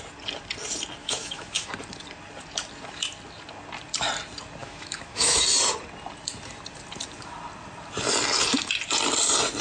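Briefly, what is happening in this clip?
Close-miked eating sounds: wet chewing, sucking and slurping on a thawed frozen persimmon and a soft ring-shaped food dipped in sauce. They come in irregular bursts with small mouth clicks between.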